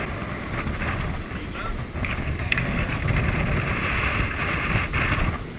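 Wind rushing over the camera microphone: a steady noisy rumble with a hiss above it.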